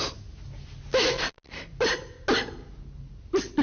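A person making short, breathy, voice-like bursts without words, about six in four seconds and irregularly spaced, the loudest about a second in.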